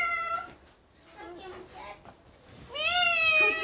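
A cat meowing: two long, high, drawn-out meows, the first tailing off just after the start and the second beginning near the end.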